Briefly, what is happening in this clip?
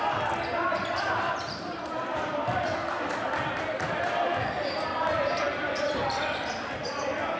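Gymnasium crowd voices and a basketball bouncing on a hardwood court, with the ball's knocks echoing in the hall.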